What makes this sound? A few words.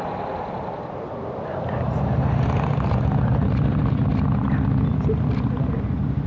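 vehicle engine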